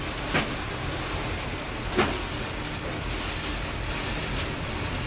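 WAP4 electric locomotive running under power at notch 21, heard from inside its cab as a steady low rumble. Two sharp knocks stand out, about half a second and two seconds in.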